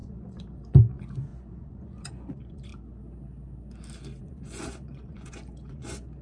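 A person eating instant cup noodles: chewing and small mouth sounds, with a single knock about half a second in. Around the middle come a few short sips as broth is drunk straight from the cup.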